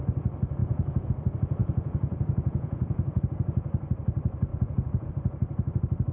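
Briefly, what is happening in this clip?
Yamaha Y15ZR's 150 cc single-cylinder four-stroke engine idling with a steady, even exhaust beat.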